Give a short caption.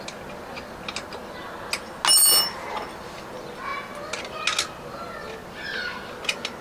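Small metal clicks and taps from fingers and a tool working at a mountain bike's disc-brake caliper and rotor.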